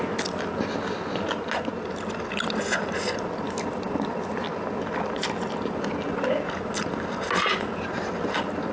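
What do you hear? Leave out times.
Close-miked eating.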